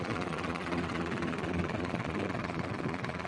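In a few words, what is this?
tractor engine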